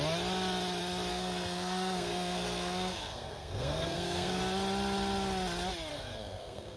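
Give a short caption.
Stihl chainsaw idling and revving in bursts.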